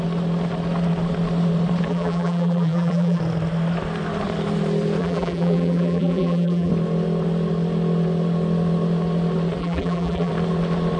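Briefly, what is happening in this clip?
Engine of the camera vehicle pacing the cyclists, running steadily at cruising speed with a constant low hum, mixed with wind and road noise.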